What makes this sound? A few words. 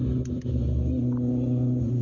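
car engine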